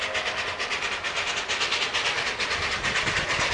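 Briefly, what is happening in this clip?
Steam train approaching along the track and drawing up alongside.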